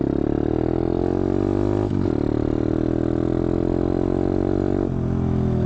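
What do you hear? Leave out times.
Taotao DB17 125 pit bike's single-cylinder four-stroke engine running under the rider.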